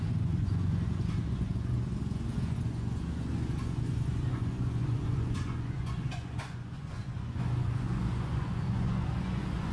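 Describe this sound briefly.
A nearby engine running steadily under general street noise.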